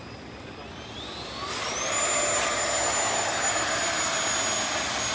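Radio-controlled model F-15 jet's engine spooling up to full power for takeoff. A whine rises in pitch starting about half a second in, then holds as a loud, steady high whine.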